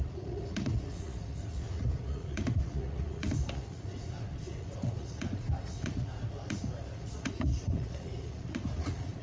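A dozen or so computer mouse clicks, irregularly spaced about one a second.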